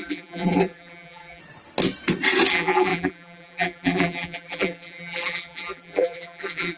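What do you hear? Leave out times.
Irregular clinks, knocks and scrapes of metal parts being handled and fitted as a ceiling fan motor is put back together by hand: the stator, spring washer and cover plate set in place and pressed down.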